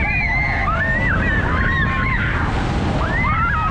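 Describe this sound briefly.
Steady heavy roar of falling water and spray, with wind buffeting the microphone. Many high, gliding calls or cries rise and fall over the roar throughout.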